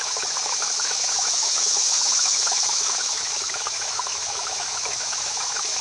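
Running water of a small stream, a steady trickling hiss.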